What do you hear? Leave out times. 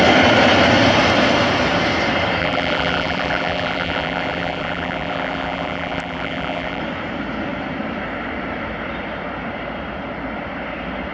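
Long container freight train rolling away along the track, its wagon noise fading steadily as it recedes.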